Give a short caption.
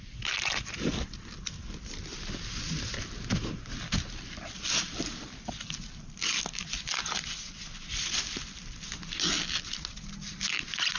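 Dry bamboo leaves and sheaths crunching and rustling, with sharp snaps and knocks, as wild monastery bamboo (ไผ่รวก) shoots are dug out and broken off by hand at the base of the clump.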